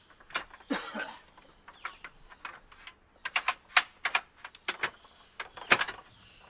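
Dometic caravan awning's metal telescopic leg being pushed in and stowed against the caravan's side: a scrape of the sliding sections, then clicks and rattles, a sharp clack about six seconds in, and a quick run of rattling clicks near the end.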